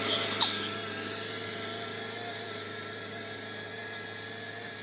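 Tractor engine running steadily while pulling a disc harrow through a stubble field, growing slowly fainter as it moves away. One short click about half a second in.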